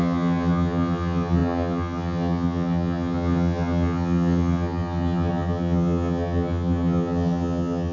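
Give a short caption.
JCB backhoe loader's diesel engine working under load as the machine pushes and levels dirt and rock with its front bucket.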